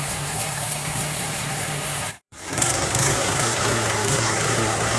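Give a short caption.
Small Mahindra tractor's diesel engine running steadily at low speed as it drives through mud.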